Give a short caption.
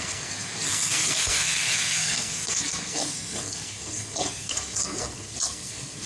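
Spice masala sizzling in a hot metal kadhai.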